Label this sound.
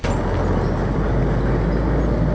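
truck engine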